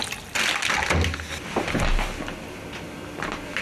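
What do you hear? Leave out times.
Kitchen cooking sounds.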